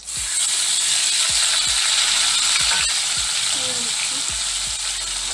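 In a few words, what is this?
frying food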